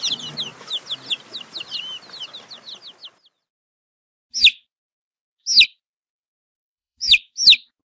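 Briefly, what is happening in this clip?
Baby chicks peeping.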